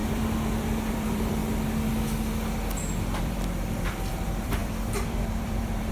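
Interior of a Siemens C651 metro train pulling away from a station platform: a steady electrical hum over low rumble, with a few sharp clicks and rattles about halfway through.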